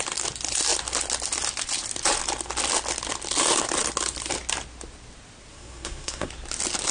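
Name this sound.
card pack wrapper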